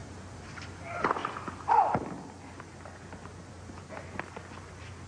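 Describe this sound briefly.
Tennis ball struck by rackets during a serve and rally.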